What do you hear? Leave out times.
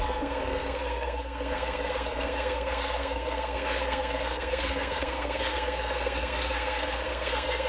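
Steady electrical-sounding hum made of several fixed tones over an even hiss, with faint scattered clicks.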